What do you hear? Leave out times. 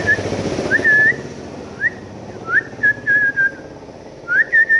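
Young puppies whining.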